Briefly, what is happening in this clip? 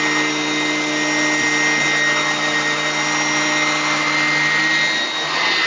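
Sanitaire upright vacuum cleaner running on carpet.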